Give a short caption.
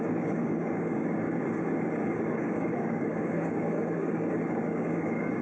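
Steady cabin noise of a Boeing 767-400ER climbing out after takeoff: the rumble of its underwing jet engine and the airflow, heard from a window seat beside the engine, with a faint steady high whine over it.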